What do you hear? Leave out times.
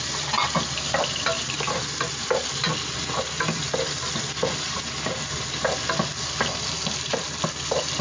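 Chopped onion, garlic and tomato sizzling in hot oil in a pot while a wooden spoon stirs them, with frequent short knocks of the spoon against the pot.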